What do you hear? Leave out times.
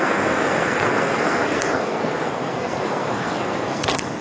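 Steady outdoor rushing noise.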